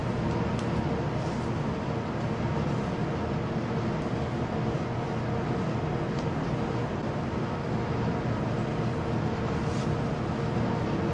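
Steady loud drone of a spray booth exhaust fan, with a faint hum and a few faint clicks.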